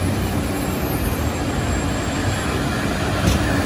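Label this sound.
train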